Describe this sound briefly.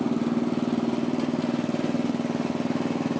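Murray riding lawn mower's engine running at a steady speed while the mower is driven over rough dirt and grass.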